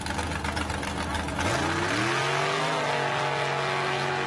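Mud bog buggy's engine running at a low, steady pitch, then revving hard about one and a half seconds in and holding at high revs as it drives through the mud pit, dropping off right at the end.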